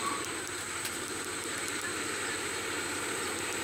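Steady outdoor background noise from location sound, with faint scattered ticks.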